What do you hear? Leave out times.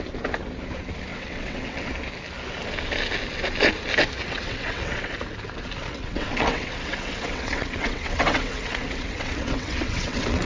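Yeti SB100 full-suspension mountain bike riding a dirt trail: wind rushing over the helmet- or bike-mounted camera's microphone and tyres rolling over dirt, with frequent sharp knocks and rattles from the bike over bumps.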